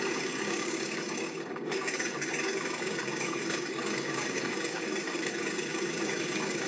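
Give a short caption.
A steady mechanical running noise with a rattle, like an engine idling, holding level throughout.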